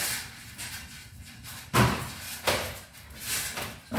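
Plastic stretch wrap rustling and crinkling as it is handled on a furniture panel, with a few sharp knocks, the loudest about two seconds in and another just before the end.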